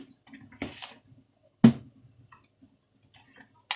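A few short sharp clicks and knocks of steel kitchen utensils being handled, spread through a few seconds, the loudest about two seconds in.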